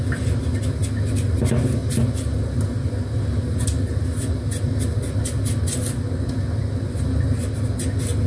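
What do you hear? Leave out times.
Light scraping clicks of a blade peeling the skin off a daikon radish, over a steady low hum.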